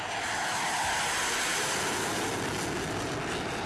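Fighter jet taking off on afterburner: a steady, rushing jet-engine noise that grows a little louder over the first second and then holds.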